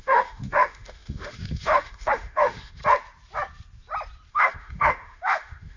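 A dog barking over and over, about two to three barks a second, stopping shortly before the end.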